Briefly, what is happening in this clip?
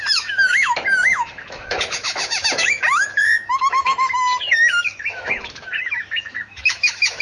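Several songbirds singing and calling at once: overlapping chirps, short whistled notes that rise and fall, and rapid trills, one over another throughout.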